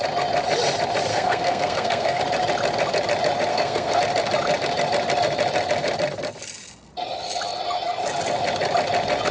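Small electric motor of a toy washing machine whirring steadily as it turns the drum, stopping for about half a second around the middle and then starting again.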